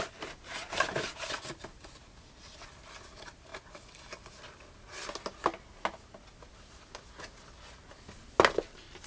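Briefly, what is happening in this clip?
Hands handling tablet packaging, the cardboard box and clear plastic sleeve rubbing and rustling against a tabletop.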